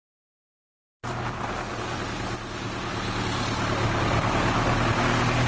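About a second and a half of silence, then a van's engine running as it drives along, with road and tyre noise; the engine note rises slowly toward the end.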